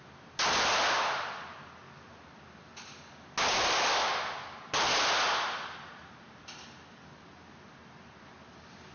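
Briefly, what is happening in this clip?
Glock 19 9mm pistol fired about a dozen times in an indoor range.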